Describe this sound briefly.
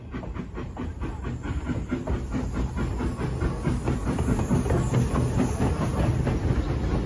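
Vintage steam locomotive No. 7 approaching and passing close by on the track, growing steadily louder until it is alongside, with steam hissing and a quick, dense clatter of wheels and running gear.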